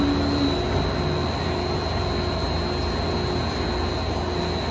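Steady machine hum and hiss with a thin, high steady whine from a powered-up Mitsubishi RC32-B CNC cylindrical grinder.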